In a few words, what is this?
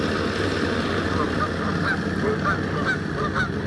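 geese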